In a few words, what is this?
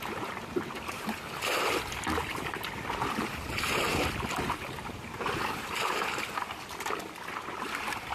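splashing water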